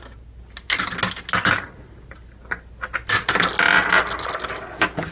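Plastic pieces of a Mouse Trap board game clicking and clattering as they are handled, in two short bursts about a second in and again about three and a half seconds in.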